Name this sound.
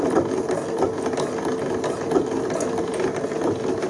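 sewing machine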